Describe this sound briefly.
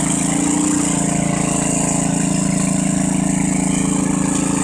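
Riding lawn mower's engine running loud at a steady speed as the mower is driven through mud.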